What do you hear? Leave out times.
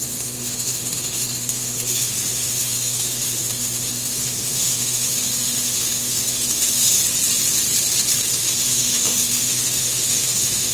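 Sabudana-aloo tikkis sizzling gently in a little oil on a tawa over low heat.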